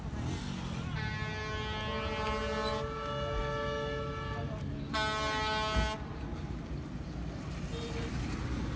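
Vehicle horns honking on a busy road over the rumble of passing traffic: a long steady honk of about two seconds, another of about a second halfway through, and a short toot near the end.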